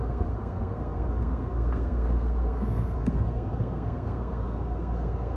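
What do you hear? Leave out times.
Tokyu new 5000 series electric train running, heard from just behind the driver's cab.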